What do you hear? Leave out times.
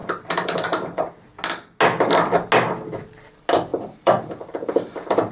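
Socket ratchet clicking in repeated short strokes as the 8mm bonnet hinge bolts are slackened off.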